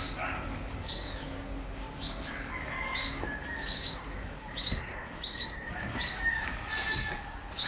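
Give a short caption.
Small birds chirping without a break.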